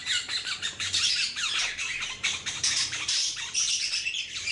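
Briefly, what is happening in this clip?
Budgerigar warbling.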